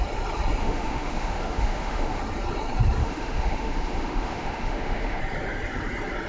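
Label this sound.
steady noise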